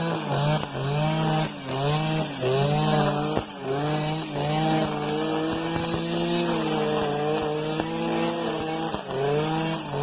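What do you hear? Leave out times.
Stihl FS 490 C-EM two-stroke brushcutter with a 3.0 mm nylon line head cutting tall grass, its engine revs rising and dipping over and over.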